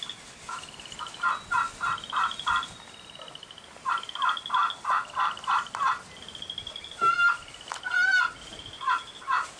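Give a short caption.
Wooden turkey box call yelping in runs of four to seven raspy notes, imitating a hen to call in a gobbler.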